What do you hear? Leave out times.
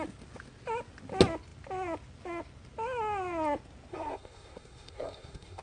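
Sleeping puppy making a run of about a dozen short, high, wavering growls and whimpers.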